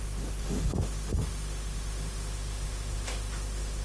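A steady low hum with two soft thumps about a second in and a faint click later: handling noise from a headset microphone being adjusted at the ears.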